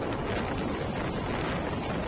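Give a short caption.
Loud, steady rush of wind over a microphone held out of a fast-moving passenger train, mixed with the coach's running noise on the rails.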